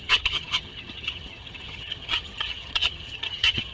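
Metal tin of cat food being knocked and tapped against a bait bucket to shake the meat out: irregular sharp taps, with a heavier thump near the end.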